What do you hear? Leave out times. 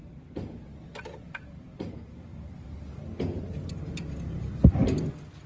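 Scattered metal clicks and knocks from hand work on a tractor's transmission housing as bolts and nuts are fitted.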